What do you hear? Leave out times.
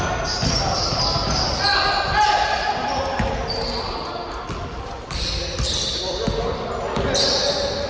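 Basketball bouncing again and again on a hardwood gym court during pickup play, with players' voices calling out, all echoing in a large gym hall.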